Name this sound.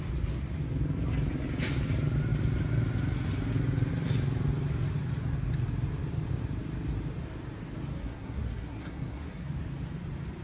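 vehicle engine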